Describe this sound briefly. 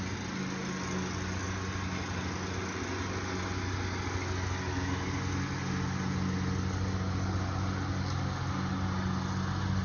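Riding lawn mower's engine running steadily as the mower drives across the yard.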